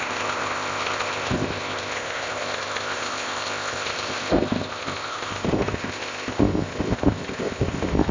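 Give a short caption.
Iveco Trakker 360 concrete mixer truck's diesel engine idling steadily.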